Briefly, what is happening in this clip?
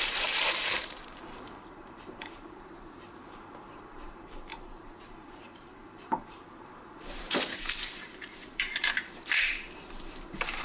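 Tissue paper crinkling and rustling as hands wrap a small parcel.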